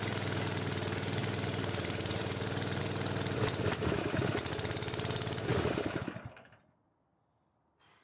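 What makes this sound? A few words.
small engine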